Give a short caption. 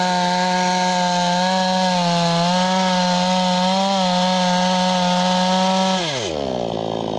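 Two-stroke chainsaw cutting through a felled tree trunk at high revs.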